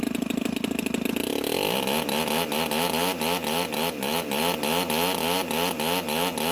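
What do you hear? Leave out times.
DLE 35 rear-exhaust two-stroke gas engine on a model airplane being run up while its needles are tuned.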